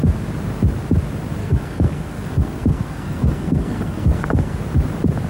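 Slow heartbeat: paired low thumps, lub-dub, repeating evenly a little faster than once a second, over a steady low hum.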